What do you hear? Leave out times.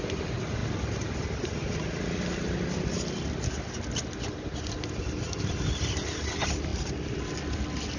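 Small electric RC off-road crawler trucks (MN99S and WPL C24) driving: motor and gearbox whine with tyres crackling over dry leaves and grass.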